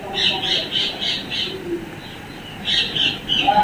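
A bird chirping faintly in the background: two quick runs of short, high notes, about four a second.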